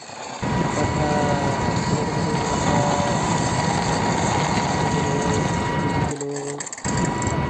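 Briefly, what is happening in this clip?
A loud, steady engine-like running sound with a thin high whine over it, for the toy dumper truck.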